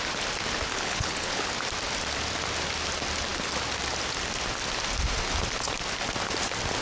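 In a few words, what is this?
rain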